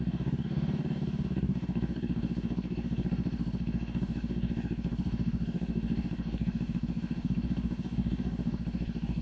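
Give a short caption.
Kawasaki Ninja 400's parallel-twin engine starting and idling steadily.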